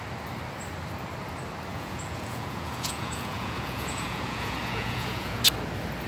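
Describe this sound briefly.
Steady outdoor background noise with a faint low rumble like distant traffic, broken by a few sharp clicks.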